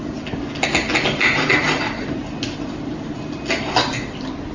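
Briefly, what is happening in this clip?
Knife and fork scraping and clinking against a plate while cutting a breaded cutlet.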